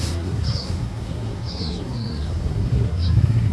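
Westinghouse All American Five tube radio warming up just after switch-on: a low hum from its speaker that grows stronger as the tubes heat up. Birds chirp briefly a few times.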